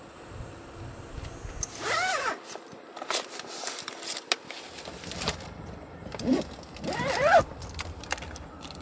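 Handling noises inside a car: rummaging, a wooden board tabletop set in place and a plastic food container set down, with scattered clicks and knocks. Three short squeaks, each rising then falling in pitch, come about one and a half seconds in and twice more near the end.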